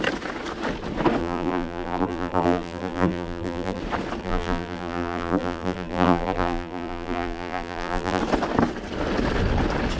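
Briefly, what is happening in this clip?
Mountain bike ridden over rough trail: wind rumbling on the microphone and the bike rattling and knocking over the bumps, the noise swelling and easing as the ground changes.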